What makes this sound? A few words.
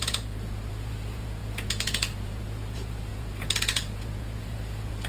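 ratchet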